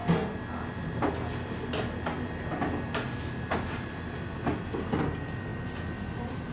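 Spatula scraping and tapping against a stainless steel saucepan as thick pastry cream is scraped out onto a tray: a series of short scrapes and knocks, about eight in all, over a steady background hum.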